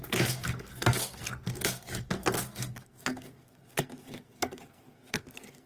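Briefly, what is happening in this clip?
Pink slime being pressed, pulled and squeezed by hand, giving irregular sticky pops and crackling clicks.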